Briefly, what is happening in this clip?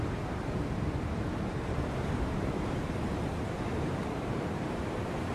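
Ocean surf washing onto a rocky shoreline.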